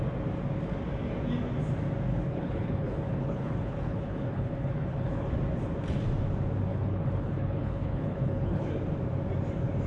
Maribor, Gospejna ulica, yard - churchbells at noon, ambience
yard ambience at Gospejna ulica, bells from the nearby church at noon, hum of many aircons
(SD702 Audio Technica BP4025)